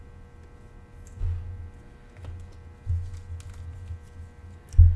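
Trading cards and hands being handled on a tabletop close to the microphone: three soft low thumps, the last and loudest near the end, with a few faint light clicks in between.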